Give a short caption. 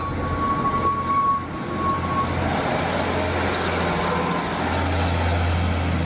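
Sprinter-family diesel multiple-unit trains running along the track.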